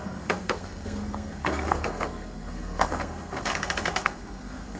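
Scattered light clicks and scratches of writing and handling in a small classroom, with a quick run of ticks about three and a half seconds in, over a steady low hum.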